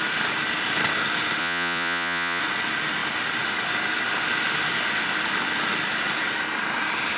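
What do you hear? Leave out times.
Electric food processor running steadily, its motor whining at a constant pitch as it grinds plain biscuits into crumbs.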